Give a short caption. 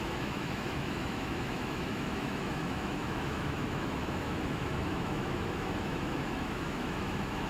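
Snack-pellet production line machinery running: electric motors, a blower fan and a conveyor make a loud, steady, unbroken noise.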